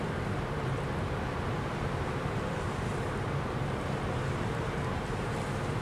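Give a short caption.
Steady drone of the cruise ship Enchantment of the Seas' engines and machinery under way, with a constant rush of wind and water. A low hum holds steady, with a fainter, higher tone above it.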